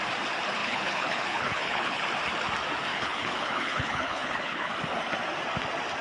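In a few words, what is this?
stream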